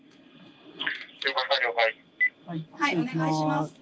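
Crew voices over a radio communications link, with one short beep a little past halfway.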